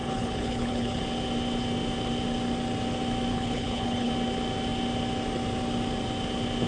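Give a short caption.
Steady electrical hum and hiss with a few fixed tones.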